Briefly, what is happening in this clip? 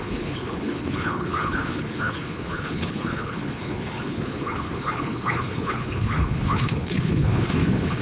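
Outdoor ambience with several small birds calling and singing in short repeated notes, over a low steady rumble.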